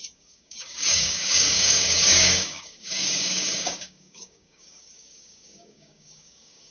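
Large tailor's scissors cutting through cloth laid flat on a table along a chalk line. The cutting comes in two stretches, the first about half a second in and a shorter one about two and a half seconds in.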